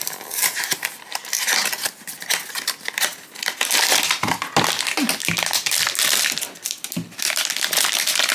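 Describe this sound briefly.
Foil blind-box bag being torn open and crinkled by hand as the figure is pulled out.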